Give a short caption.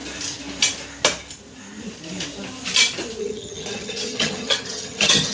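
Steel tyre levers clinking and scraping against a motorcycle's alloy wheel rim as the tyre is prised off the rim to mend a puncture.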